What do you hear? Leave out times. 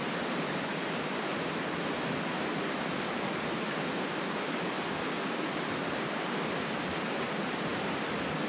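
Steady, even rush of running water.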